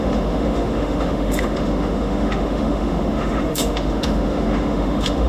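A person chewing a mouthful of peanut butter cup with peanut brittle pieces, faintly, with a few small scattered clicks.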